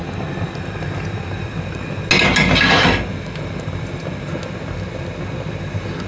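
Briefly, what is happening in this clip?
Borscht broth boiling in a large stainless steel pot on a gas stove, a steady low bubbling hiss.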